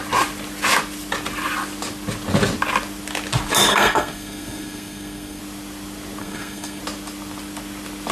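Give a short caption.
Hand saddle-stitching leather: irregular small rustles and clicks as the awl pierces the leather and the needles and thread are pulled through the stitch holes.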